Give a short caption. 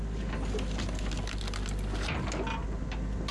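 Excavator's diesel engine running steadily, heard from the cab, while the bucket digs through a beaver dam of silt and sticks: frequent sharp cracks and snaps of branches breaking and mud being scraped.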